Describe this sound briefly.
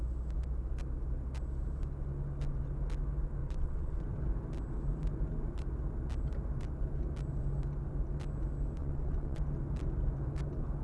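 Road noise inside a Honda Fit's cabin as the car accelerates onto an expressway.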